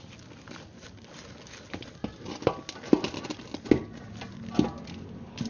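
Black plastic nursery bag crinkling as it is handled and filled with potting soil over a plastic basin. There are scattered sharp crackles, most of them between about one and a half and four and a half seconds in.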